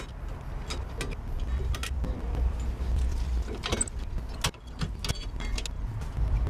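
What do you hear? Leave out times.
Irregular metallic clicks and clinks of needle-nose pliers working the springs and clips of a drum brake's shoe assembly, over a steady low rumble.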